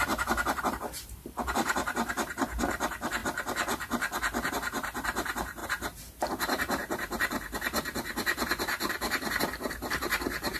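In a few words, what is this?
scratch-off ticket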